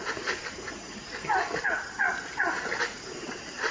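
Turkeys calling as they follow along: a quick run of four short calls, each dropping in pitch, a little before halfway through, with short chirps scattered around them.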